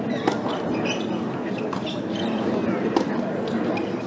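Tennis ball struck by rackets during a doubles rally on a hard court, a sharp pop about half a second in and the loudest one a little after three seconds, over a murmur of spectators' voices.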